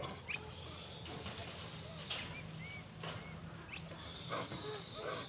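Two long, shrill, very high-pitched screams from a macaque, each about a second and a half, sweeping up at the start and falling away at the end.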